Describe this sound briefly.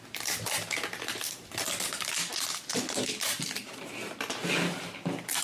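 Plastic wrapping crinkling and sticker seals peeling as an L.O.L. Surprise blind ball is unwrapped by hand, in irregular crackles and clicks.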